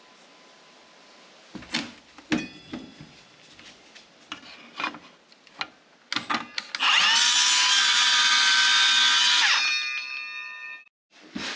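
A few knocks as the plank and saw are set up, then about seven seconds in a circular saw spins up, rising in pitch, and runs steadily for about three seconds cutting a vinyl floor plank. Near ten seconds it stops and its whine dies away.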